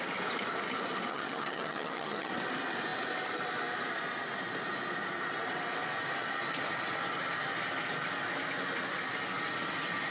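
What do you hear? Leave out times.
Tri-ang or Lima model trains running on track: a steady whirring of small electric motors and wheels on rail, with faint clicks.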